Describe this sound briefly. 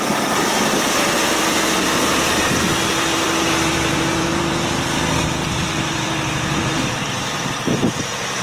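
Heavy trucks' diesel engines running, a steady low drone.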